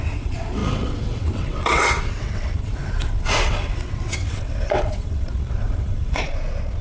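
Metal ladle knocking and scraping against a steel pot and plate as soft boiled rice is served out: a few sharp clinks, the loudest about one and a half seconds in.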